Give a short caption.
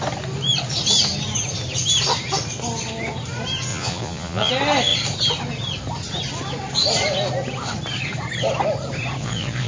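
A brood of ducklings peeping: many short, high, arched chirps overlapping all the way through.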